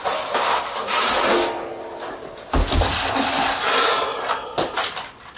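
Rustling and scraping of a cardboard box of food-service plastic film wrap being handled. A thud a little under three seconds in as it is set down on a stainless steel table, then film scraping as it is drawn off the roll, with a few short clicks near the end.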